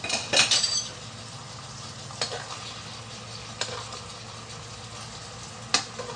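Black bean sauce simmering in a nonstick wok while a metal spoon scrapes and knocks against the pan, spooning the sauce over a fried pomfret. The loudest clatter comes about half a second in, followed by three single knocks a second or two apart, over a steady low hum.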